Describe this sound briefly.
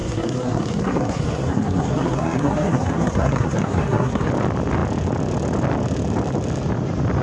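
Steady wind rush and road noise from moving along a street in traffic.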